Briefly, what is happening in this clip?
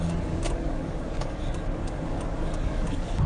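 Car road and engine noise heard from inside the cabin while driving at low town speed, a steady low rumble.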